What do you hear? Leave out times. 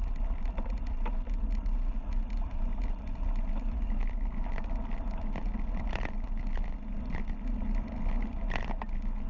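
Mountain bike descending a rough dirt and gravel mountain road at speed: steady wind buffeting the microphone with tyre rumble, and scattered clicks and rattles from the bike throughout.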